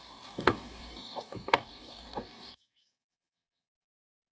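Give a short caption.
Several sharp knocks and clanks as the iron door of a wood-fired brick oven is handled, with small bird chirps in between.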